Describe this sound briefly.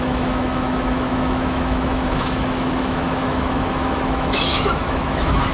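On board a Volvo B7TL East Lancs Vyking double-decker bus: its engine and running gear under a steady, vacuum-cleaner-like "hoover" whine that rises slowly in pitch.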